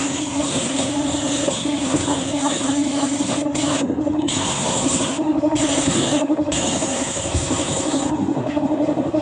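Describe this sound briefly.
Gravity-feed air spray gun hissing as it sprays clear coat onto a car fender.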